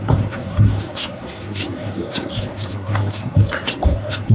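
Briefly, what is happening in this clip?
Hands kneading stiff, crumbly oat and walnut cookie dough in a glass bowl: faint crumbling and squishing with irregular soft thumps.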